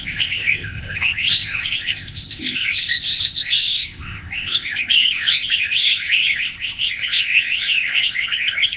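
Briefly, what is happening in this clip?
Many caged songbirds chirping and twittering at once in a dense, continuous chorus.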